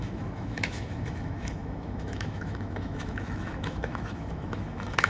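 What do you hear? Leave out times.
Origami paper being folded and handled: scattered soft crinkles and crease sounds.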